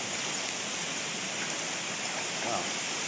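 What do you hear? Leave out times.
Steady hiss of a shallow creek flowing over rocks.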